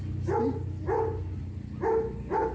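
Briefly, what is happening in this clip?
A dog barking in quick runs of several sharp barks, with a few single barks and pauses between the runs. A low steady hum runs underneath.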